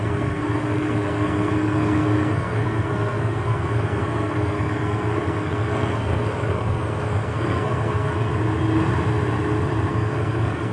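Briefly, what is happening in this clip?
Crawler excavator, a PC120-5, with its diesel engine running under load and a whine that comes and goes as it digs and swings soil into a dump truck.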